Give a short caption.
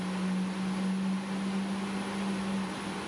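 Boeing 777-300ER flight-deck noise during the left engine's start: a steady low hum over a constant rush of air.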